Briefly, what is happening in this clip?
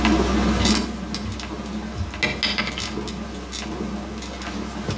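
Scattered small knocks and clatters of objects being handled, like dishes or utensils, over a steady low hum.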